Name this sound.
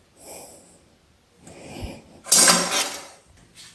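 wood handling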